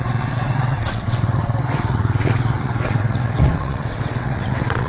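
Pickup truck engine idling, a steady low pulsing rumble. A single heavy thump comes nearly three and a half seconds in, and a sharper knock about a second later.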